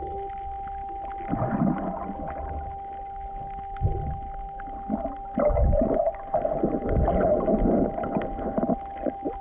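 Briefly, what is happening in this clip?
Muffled water sloshing and gurgling around the camera, in uneven surges, over a steady thin high whine.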